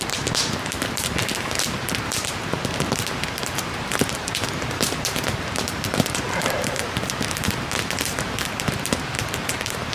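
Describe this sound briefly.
Wood campfire crackling and popping.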